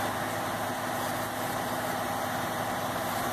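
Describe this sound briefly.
Vermeer HG8000 horizontal grinder with its 1,000 hp turbocharged engine running loudly and steadily while it shreds trees.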